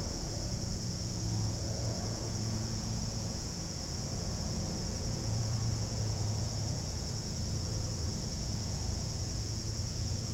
The College of New Jersey, Pennington Road, Ewing Township, NJ, USA - Lake Ceva
Lake Ceva at The College of New Jersey